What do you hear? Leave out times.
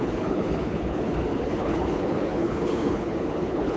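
New York City R142-family subway train running on the track, a steady rumble of wheels and car.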